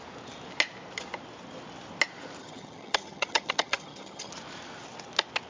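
Scattered sharp clicks and small knocks, a few in quick succession, from a small battery pruning chainsaw being handled against shrub stems; its motor is not running.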